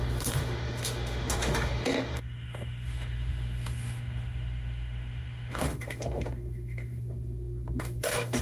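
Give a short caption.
Handling noise at a desk.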